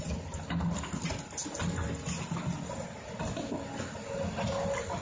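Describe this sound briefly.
Caterpillar 320D hydraulic excavator's diesel engine running under load as the bucket lifts and swings through broken concrete slabs. Chunks of concrete knock and clatter against the bucket and each other.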